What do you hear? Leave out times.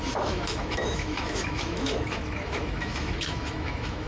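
Chopsticks clicking and tapping against a ceramic plate and bowl while picking up food: a few light, irregular clicks over a steady low room hum.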